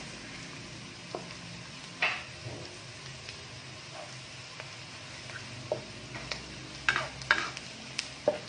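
Chopped onions and garlic sizzling in hot oil in a frying pan as they are sautéed, with scattered scrapes and taps of a spatula against the pan, more frequent in the second half.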